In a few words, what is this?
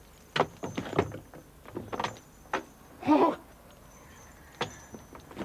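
hammer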